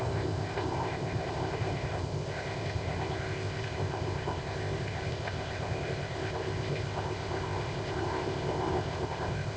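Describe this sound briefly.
Electrolux Top8 top-load washing machine in its spin cycle, the motor and basket spinning with a steady low hum.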